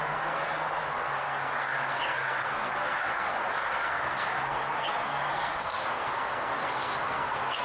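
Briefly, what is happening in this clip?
Sparrows chirping in short, high notes throughout.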